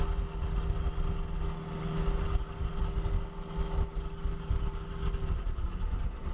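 Vertical milling machine side-milling a steel block with a 3/4-inch four-flute TiN-coated end mill, cutting with the still-sharp sides of a cutter whose end is burned up. It makes a steady hum over a low rumble, and the hum drops away about five and a half seconds in.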